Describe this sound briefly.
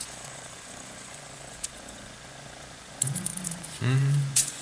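Domestic tabby cat purring softly in a slow rhythm, with a few faint clicks.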